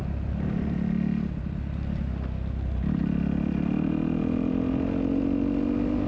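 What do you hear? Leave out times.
Off-road motorcycle engine running under way.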